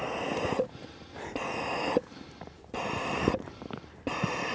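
Wheezing, breathy laughter: a run of drawn-out, voiceless breaths, about one every second and a half.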